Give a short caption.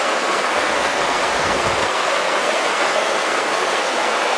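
Chalk Creek, a shallow alpine creek, rushing and babbling steadily over a rocky streambed.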